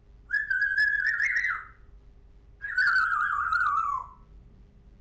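Pet parrot whistling two long notes, the first held and rising slightly near its end, the second gliding downward.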